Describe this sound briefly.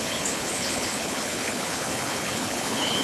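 Steady rush of a waterfall and a stream cascading over rocks, with small birds chirping now and then over it.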